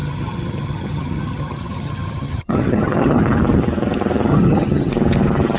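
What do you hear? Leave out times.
An engine running with a steady pitched hum.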